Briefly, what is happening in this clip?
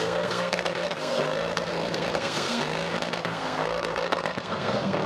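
Ford Mustang GT rally car's V8 engine revving hard, its pitch repeatedly climbing and dropping through gear changes and lifts, with tyre noise as the car slides through corners.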